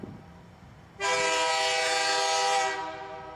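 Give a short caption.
Canadian National freight locomotive's multi-chime air horn sounding eight blasts, long and short, in the repeated grade-crossing pattern as the train approaches. Under the last blasts a low rumble of the locomotive passing close.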